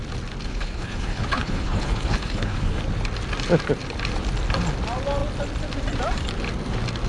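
Steady low rumble of a recumbent trike and its towed pet trailer rolling along a paved street, with wind on the microphone. A few short voice-like calls sound faintly near the middle.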